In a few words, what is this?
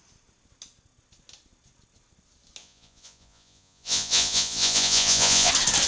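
dog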